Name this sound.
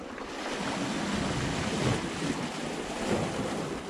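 sea waves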